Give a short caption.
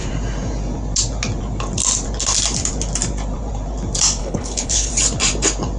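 Close-miked eating of a seafood boil: irregular sharp cracks, crunches and smacks of crab shell and chewing.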